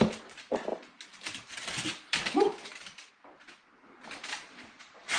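Pembroke Welsh Corgi scrambling and leaping on a tile floor, claws clicking and scrabbling on the tiles, with a few short whimpers. It settles briefly about three seconds in, then scrambles again near the end.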